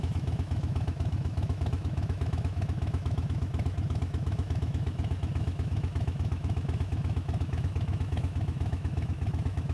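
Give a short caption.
Harley-Davidson Sportster 72's 1200 cc V-twin idling steadily with a low, even rumble.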